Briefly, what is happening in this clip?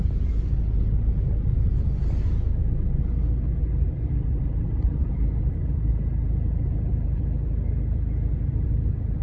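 Steady low rumble of outdoor airfield ambience, with a faint steady high tone underneath.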